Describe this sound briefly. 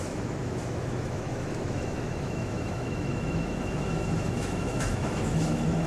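Guangzhou Metro Line 3 subway train heard from inside the car while running.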